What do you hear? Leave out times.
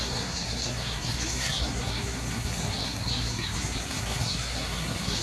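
Many birds chirping and calling over a steady low outdoor rumble.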